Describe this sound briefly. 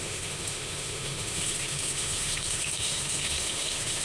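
Thick chicken curry bubbling and sizzling in an open pressure cooker still on the heat.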